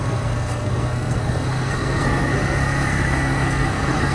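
Quad bike engine running steadily as the ATV rides along, a low drone with a faint higher whine joining it about two seconds in.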